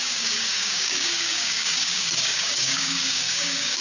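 Pork pieces sizzling as they fry in oil in a pan, stirred with a spatula that scrapes across the pan a few times.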